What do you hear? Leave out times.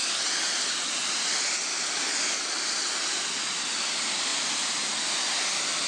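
Pressure washer spray jet striking brick pavers: a loud, steady hiss whose tone wavers as the wand is swept back and forth.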